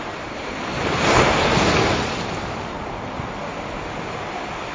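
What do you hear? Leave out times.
Ocean surf breaking and washing over the boulders of a rocky shoreline.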